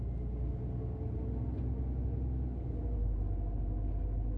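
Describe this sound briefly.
SOR city bus running, heard from inside the passenger cabin.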